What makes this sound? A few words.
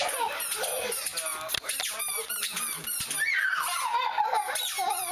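squeaky shoes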